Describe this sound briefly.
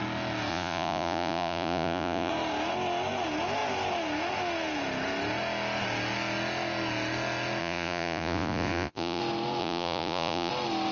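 Mini modified pulling tractors' engines running hard under load while pulling a sled. The pitch wavers up and down as the revs rise and fall.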